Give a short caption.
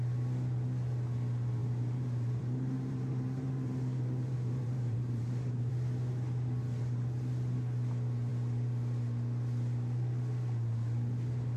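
Jet ski engine running at a steady cruising speed, a constant drone, with wind and water rushing past.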